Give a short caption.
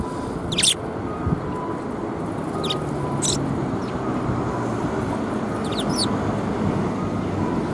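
Eurasian tree sparrows chirping in short, scattered calls, over a steady murmur of background voices.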